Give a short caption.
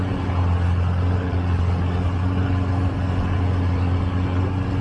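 Long-tail boat's engine, a repurposed car or truck engine, running steadily with a deep, even drone.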